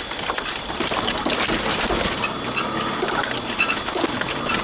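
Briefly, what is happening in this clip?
Cabin noise of a moving vehicle picked up by a dashboard camera: a steady rumble and hiss with many irregular small clicks and rattles, and a faint steady high whine throughout.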